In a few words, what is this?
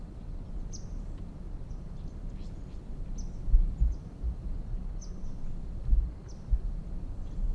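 bird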